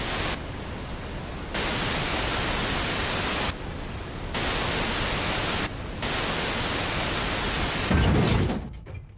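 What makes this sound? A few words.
TV static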